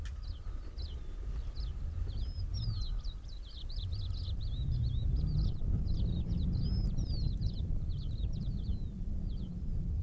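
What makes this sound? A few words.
birds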